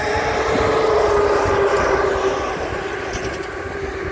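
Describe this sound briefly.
Passing vehicles.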